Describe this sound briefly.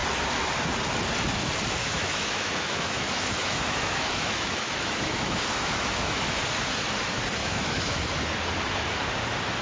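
Steady hiss of rain on an umbrella held just overhead, mixed with the hiss of car tyres on a busy wet road.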